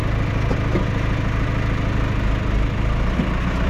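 Green John Deere farm tractor's engine running steadily, heard from inside the cab as a loud, even hum.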